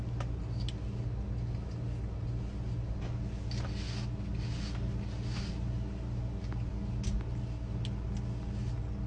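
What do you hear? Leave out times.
Domestic cat purring loudly and steadily close to the microphone.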